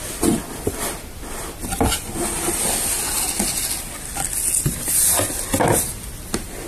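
Gloved hands handling a cardboard product box and opening its lid: cardboard scraping and rustling, with sharp knocks about two seconds in and again, loudest, about five and a half seconds in.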